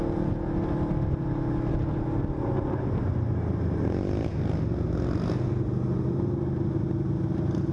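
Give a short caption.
A 1000 cc side-by-side UTV's twin-cylinder engine running at a steady cruising speed.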